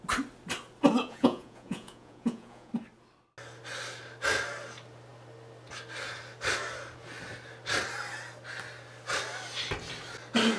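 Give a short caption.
A man coughing and breathing hard in short, irregular gasps, over a steady low hum.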